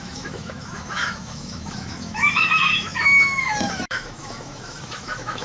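A rooster crows once, about two seconds in: a call of about a second and a half that ends on a falling note.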